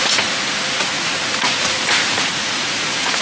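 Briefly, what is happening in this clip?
Footsteps and handling in dry forest leaf litter, with a dozen or so sharp crackles and snaps of twigs, over a steady high drone of forest insects.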